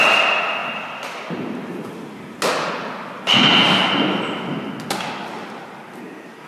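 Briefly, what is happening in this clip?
Baseballs smacking into leather gloves as fastballs are thrown and caught.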